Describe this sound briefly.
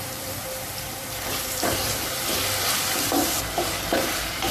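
Chopped onions and tomatoes sizzling in hot oil in a pan.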